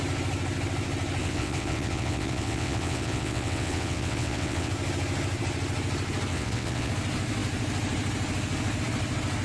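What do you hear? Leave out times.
The bandsaw mill's engine running steadily at idle, a low, even drone.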